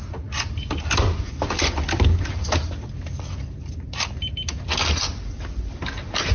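A hotel room door being worked at the handle and lock: scattered clicks and knocks, two sharper ones about one and a half and two and a half seconds in, over a low steady rumble.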